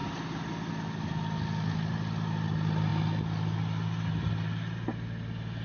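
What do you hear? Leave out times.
John Deere 5042D tractor's three-cylinder diesel engine running steadily as the cage-wheeled tractor works through flooded paddy mud.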